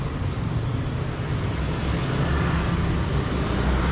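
Steady street traffic noise: vehicle engines and tyres passing, with a strong low rumble.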